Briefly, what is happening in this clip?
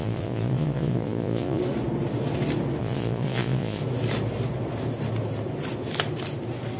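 A wax crayon scribbling on a sheet of paper on a table, in irregular scratchy strokes, over a steady low hum.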